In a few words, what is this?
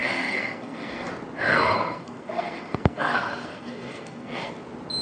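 breathing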